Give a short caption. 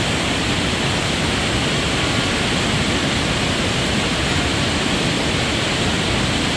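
Steady, loud rush of a waterfall and whitewater creek tumbling over rocks.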